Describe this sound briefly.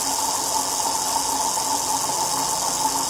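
A steady mechanical hum and whir that stays at one pitch throughout, from a wheel kept spinning at constant speed.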